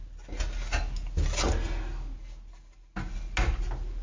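Amiga A1200 motherboard being fitted into a metal tower case: several light knocks and clicks as the board is set down and shifted into place.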